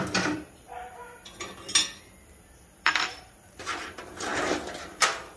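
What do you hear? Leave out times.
Metal parts of a pressure kerosene stove clinking and clattering as they are lifted off and set down on a wooden shelf: several separate clanks and rattles, the stove being taken apart.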